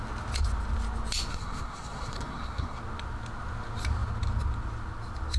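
Stainless-steel multitool being handled, its folding tools clicking as they are swung open and shut: several sharp metallic clicks spread irregularly, some with a dull knock from the handling.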